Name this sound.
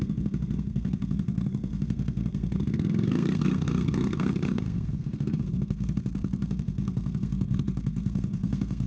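ATV engine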